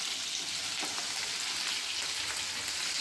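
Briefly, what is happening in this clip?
Potato cubes sizzling steadily in hot oil in a non-stick frying pan, stirred with a wooden spatula that knocks against the pan a few times.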